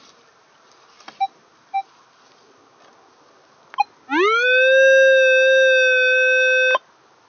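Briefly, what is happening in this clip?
Minelab Equinox 800 metal detector beeping: about six short pips as the coil sweeps over stony ground.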